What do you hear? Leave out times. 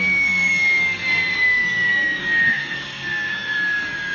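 Small turbine engine of a 3.4 m scale EC135 model helicopter whining as it winds down.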